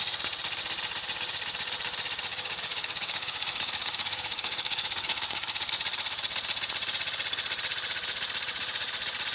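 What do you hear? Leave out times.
A 150 cc quad bike's engine running steadily at idle, with no revving.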